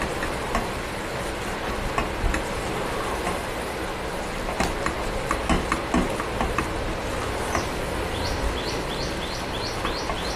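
Silicone spatula stirring and scraping a thick, drying coconut-and-milk sweet mixture in a steel pan, with a few sharper knocks against the pan about halfway through. In the last few seconds a bird chirps repeatedly, about twice a second.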